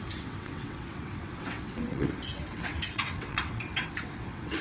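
Eating sounds: chewing and wet mouth clicks, with fingers working rice and curry on china plates. A run of sharp clicks falls in the middle, the loudest about three seconds in.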